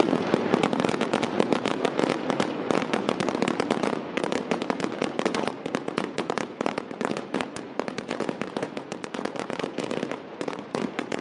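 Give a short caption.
Fireworks castillo.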